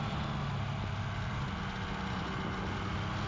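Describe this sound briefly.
Yamaha Tracer 900's three-cylinder engine running at moderate road speed, its pitch rising and falling with the throttle through the bends, over steady wind and road noise.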